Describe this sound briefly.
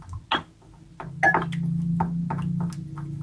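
Wooden spoon stirring a runny slime mixture in a bowl: faint wet clicks and taps.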